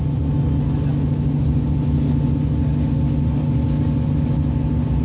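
Passenger train running, heard from inside the carriage: a steady, loud low rumble with a constant hum.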